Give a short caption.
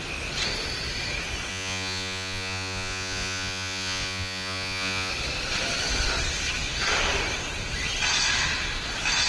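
Indoor RC dirt-track ambience: electric 17.5-turn short course trucks running practice laps.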